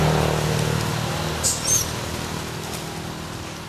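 Two short, high-pitched squeals from young macaques wrestling, close together a little under two seconds in, over the low hum of an engine that fades away.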